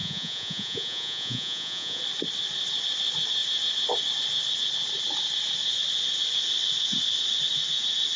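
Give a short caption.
Steady chorus of insects, a continuous high-pitched drone.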